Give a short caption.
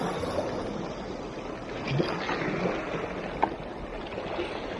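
Small sea waves sloshing and washing against a rocky shoreline, swelling a few times.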